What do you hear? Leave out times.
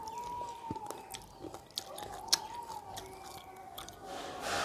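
Close-up chewing and lip-smacking while rice and curry are eaten by hand, with many short sharp mouth clicks.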